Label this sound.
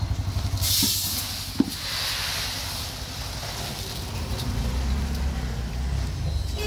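motor vehicle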